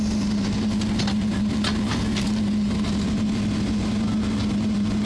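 Steady cabin noise of an Airbus A380 taxiing toward the gate, with a constant low hum running under it and a few faint clicks.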